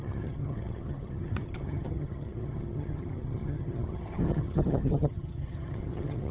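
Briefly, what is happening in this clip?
Wind rushing over a handlebar-mounted action camera's microphone as a bicycle rolls downhill on a tarmac lane, with a low rumble and a steady hum beneath.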